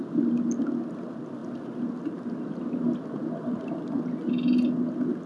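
Outdoor ambience with a low hum that breaks off and returns every second or so, and one short, high bird call about four and a half seconds in.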